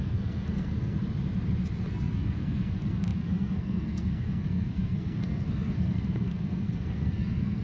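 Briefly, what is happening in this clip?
Airliner cabin noise in flight: a steady low roar of the jet engines and rushing air, even throughout.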